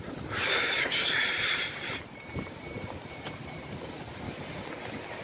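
Street traffic rumble with engines running, broken about half a second in by a sharp hiss lasting under two seconds, the loudest sound here.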